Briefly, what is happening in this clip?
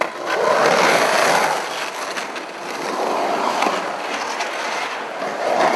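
Skateboard wheels rolling on the concrete of a large full pipe. A few light clicks come first.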